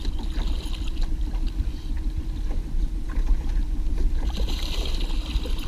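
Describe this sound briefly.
Boat motor running steadily at trolling speed, a continuous low drone.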